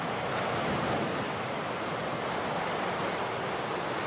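Steady rushing roar of a large mass of turbulent water surging below a rock wall.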